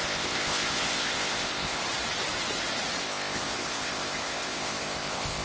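Flash floodwater rushing down a wadi in spate: a steady, even rush of churning muddy water.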